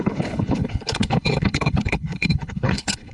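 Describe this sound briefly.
Irregular metallic clinks and knocks of a spanner on brass fittings while braided flexible hoses are nipped up onto the pipework.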